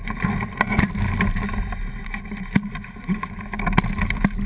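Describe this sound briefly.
Airflow rushing over the microphone of a hang glider's camera during its low landing approach, with irregular buffeting knocks and rattles.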